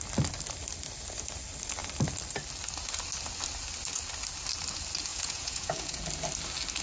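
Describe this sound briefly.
Oyster pancakes in egg batter frying in oil in a nonstick pan: a steady sizzle full of small crackling pops.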